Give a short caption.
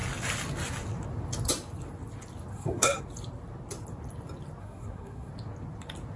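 Eating sounds: wet chewing and mouth sounds.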